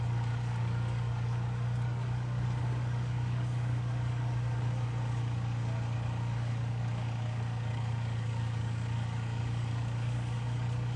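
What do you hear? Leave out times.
Engine of an Arctic Cat utility vehicle running steadily as it drives and plows snow.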